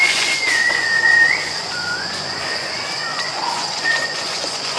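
Clear whistle-like calls over a steady high-pitched buzz. The first call is long and dips slightly in pitch before turning up at its end. A lower call follows that slides upward, then a brief one near the end.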